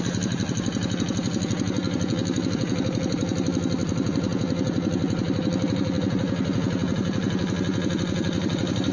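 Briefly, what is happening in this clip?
Rice combine harvester's engine running steadily at idle while the machine stands still, an even hum with no revving.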